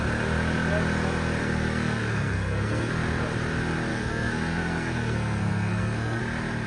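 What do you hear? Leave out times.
Side-by-side UTV engine pulling the machine through a deep mud hole, its pitch rising and falling as the throttle is worked.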